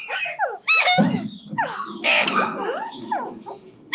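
Parakeets in an aviary calling: a continuous run of harsh squawks and screeches that sweep up and down in pitch, with several birds overlapping and the loudest calls about a second in and just past two seconds.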